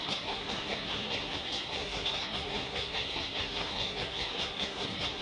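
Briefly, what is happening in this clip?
Band sawmill running steadily without cutting.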